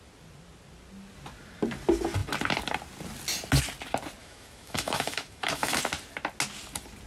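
Glossy plastic pouches of powdered meal replacement crinkling in bursts as they are handled, with one sharp thump about three and a half seconds in as a pouch is set down on a wooden shelf, then more crinkling.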